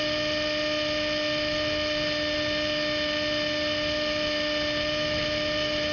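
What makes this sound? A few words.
RC plane motor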